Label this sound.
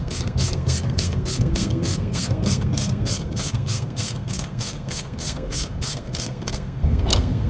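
ratchet wrench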